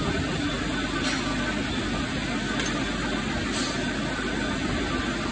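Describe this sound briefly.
Self-propelled feed mixer wagon running steadily as it drives slowly along a barn feed alley, a dense, even machine drone with a few faint clicks.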